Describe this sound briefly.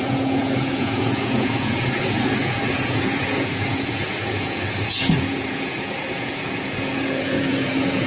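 HS1300 plastic film slitter rewinder running, a steady mechanical hum with a thin high whine as the slit film winds onto the rolls.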